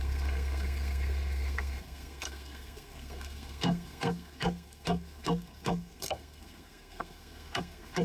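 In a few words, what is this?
wood knocking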